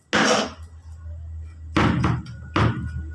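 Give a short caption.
Kitchen knife chopping on a plastic cutting board: runs of quick sharp taps with short pauses between.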